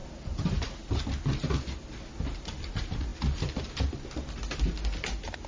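Irregular patter of clicks and soft thumps: a puppy's claws and paws scrambling on a bare hardwood floor.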